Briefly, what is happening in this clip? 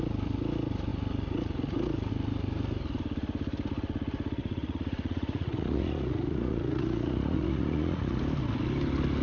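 Dirt bike engine being ridden off-road, its pitch rising and falling all through as the throttle is opened and closed.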